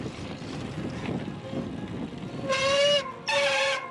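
Bicycle tyres rolling and crunching through sand, then, about three seconds in, three long, steady horn blasts in quick succession.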